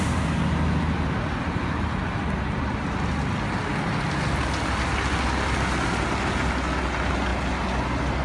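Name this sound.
truck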